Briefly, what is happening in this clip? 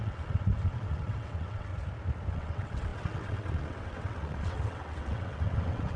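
A vehicle drives slowly along a wet road. Its engine runs under a steady, fluttering low rumble.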